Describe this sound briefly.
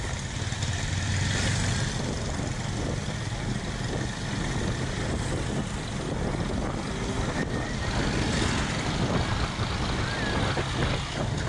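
Motorcycle engine and road noise heard from the rider's own bike while riding at a steady speed.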